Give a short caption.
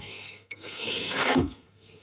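Marking knife scoring a line into wood along the edge of a square: about five separate scraping strokes with short pauses between them.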